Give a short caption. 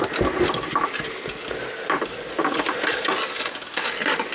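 Adhesive tape being peeled and plastic wrapping crinkling and tearing as packaging is pulled off a resin figurine by hand: faint, scattered crackles and ticks.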